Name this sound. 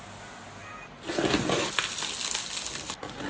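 plastic wrap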